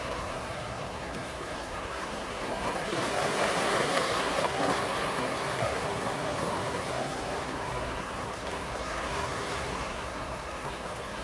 外木山濱海風景區, Keelung City - Rocky and the waves
sound of the waves, Rocky
Zoom H2n MS+XY +Sptial Audio